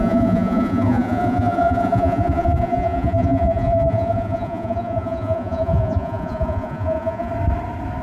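S-Bahn München Class 423 electric multiple unit pulling away from the platform, its traction drive giving a steady whine that jumps up in pitch about a second in and then slowly sinks, over a rumble of wheels on the rails. The sound fades as the train draws off.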